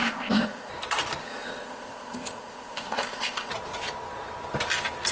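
Plastic strips being cut to free a Bakugan toy from its packaging, with the hard plastic toy and tray clicking as they are handled. There are two loud sharp snaps in the first second, then a few fainter scattered clicks.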